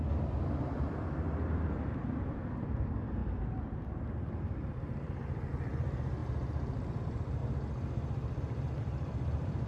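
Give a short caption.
Steady rumble of street traffic, swelling as vehicles pass a couple of times.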